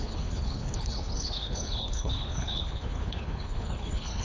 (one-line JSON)
{"title": "Friedhof Columbiadamm, Berlin, Deutschland - cemetery, spring ambience, water bassin, drops", "date": "2019-04-19 09:15:00", "description": "water bassin, dripping tap, cemetery Friedhof Columbiadamm, spring ambience\n(Sony PCM D50, Primo EM172)", "latitude": "52.48", "longitude": "13.41", "altitude": "50", "timezone": "Europe/Berlin"}